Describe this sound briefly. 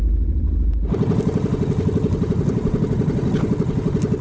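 7 hp Golden Horse marine engine driving an outrigger boat at speed, running steadily.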